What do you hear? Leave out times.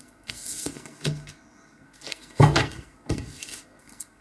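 A deck of tarot cards shuffled by hand.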